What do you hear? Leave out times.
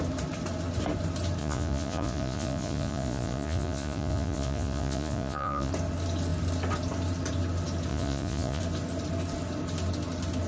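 Home cooking at the stove.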